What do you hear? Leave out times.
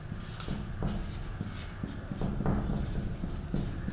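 Felt-tip marker writing on a whiteboard: a quick run of short strokes with a few light taps of the tip on the board as a word is written out.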